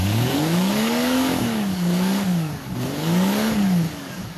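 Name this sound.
car engine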